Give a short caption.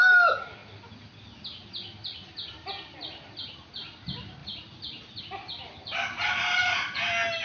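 A rooster crowing loudly.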